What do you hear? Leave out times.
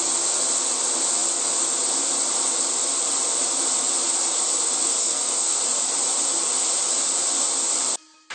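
Mirable shower head spraying a steady stream of fine jets onto a bathtub, a continuous even hiss with no change in strength.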